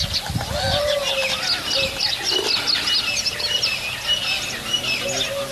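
Several wild birds singing and chirping together, with a quick run of short repeated notes in the middle and a lower held note near the start and again near the end. A few low bumps come right at the start.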